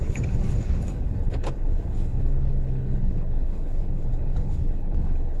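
A 4x4's engine running at low speed, heard from inside the cab as it drives through a shallow, rocky river. The cabin rattles and clicks throughout, with a couple of sharp knocks about one and a half seconds in.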